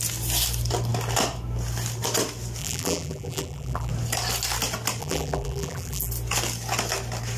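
Plastic wrap crinkling and a cardboard box being handled and slid open, in irregular short rustles and clicks, over a steady low hum.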